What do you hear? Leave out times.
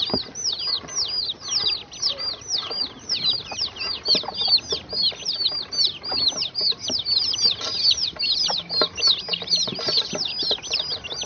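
A brood of baby chicks and ducklings peeping continuously, a rapid stream of high-pitched, falling peeps from many birds at once.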